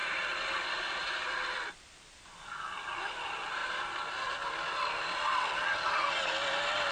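Electric motor and gearbox of a scale RC UAZ 39094 crawler truck whining, the pitch wavering as the throttle changes. It cuts out briefly about two seconds in, then picks up again.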